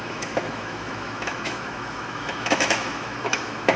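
Small clicks and knocks of gloved hands handling wires and terminals inside a metal electrical control panel, over steady low background noise. One click comes early, and a quick cluster of them comes in the last second and a half.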